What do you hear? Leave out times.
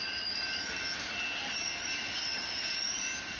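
Amtrak bilevel passenger cars rolling slowly past, their wheels squealing on the rails in several thin, steady high tones, some wavering, over the even noise of the wheels rolling.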